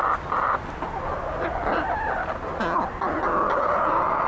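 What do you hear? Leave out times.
Chickens calling.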